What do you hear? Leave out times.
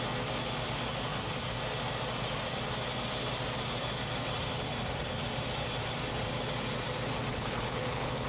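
Portable bandsaw mill's gasoline engine running steadily, with a constant high hiss over it.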